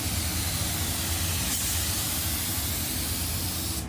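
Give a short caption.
Compressed-air paint spray gun hissing as it lays a wet coat of basecoat, the hiss swelling and fading regularly with each pass.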